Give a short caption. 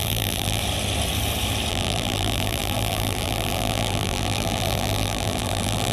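F4U Corsair's Pratt & Whitney R-2800 Double Wasp radial engine running at low power as the fighter taxis. It is a steady low propeller drone that grows gradually louder.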